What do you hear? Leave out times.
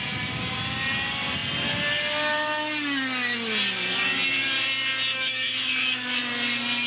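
Several two-stroke, air-cooled kart engines racing, their high-pitched notes rising and falling as they rev and pass by, often overlapping.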